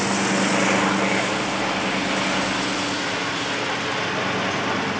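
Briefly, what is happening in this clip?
Small two-bladed light helicopter flying low overhead: a loud, steady drone of engine and rotor that holds a constant pitch throughout.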